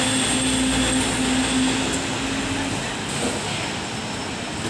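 Hong Kong double-decker electric tram running along the street: a steady rumble with a humming tone over it that stops about three seconds in.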